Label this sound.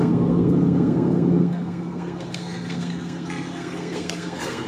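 machine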